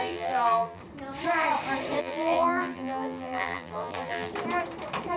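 Children talking and calling out over one another in a classroom, with a brief hiss lasting about a second, starting about a second in.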